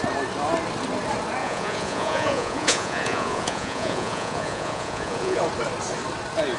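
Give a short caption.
Voices of players and spectators calling across an open softball field, broken by a few sharp knocks.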